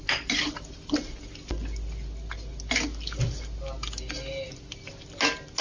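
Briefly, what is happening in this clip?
Metal spatula stirring thick chilli sauce and chicken feet in an aluminium wok, scraping and clinking against the pan in an irregular run of knocks.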